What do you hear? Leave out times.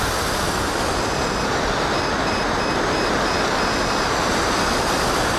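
Electric motor and pusher propeller of an FX-61 Phantom flying wing, heard from the onboard camera as a steady whine.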